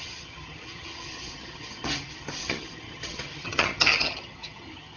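Plastic fabric-softener bottles clunking and rattling against one another as one is taken from a shelf: a handful of sharp knocks, the loudest about four seconds in.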